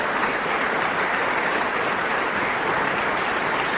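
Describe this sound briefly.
Concert audience applauding in a large hall, steady, dense clapping after the performance.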